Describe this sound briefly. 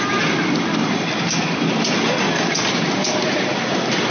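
Kiddie car ride turning: a steady mechanical rumble from the rotating platform.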